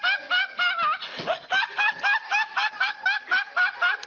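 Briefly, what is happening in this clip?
High-pitched laughter.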